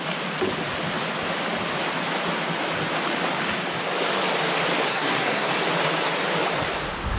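A stream flowing, a steady rushing hiss, with a couple of light clicks near the start and a low rumble near the end.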